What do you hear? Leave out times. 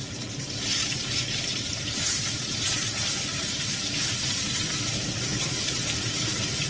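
Marinated wild boar steak sizzling in melted margarine in a cast-iron skillet.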